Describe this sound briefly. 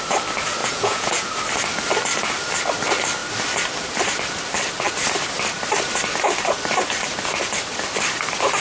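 A litter of 11-day-old English Springer Spaniel puppies suckling at their mother: many small, irregular wet clicks from their nursing.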